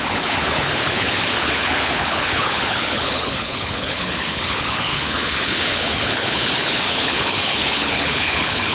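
Steady rushing of floodwater running along a flooded street, growing a little louder and brighter about five and a half seconds in.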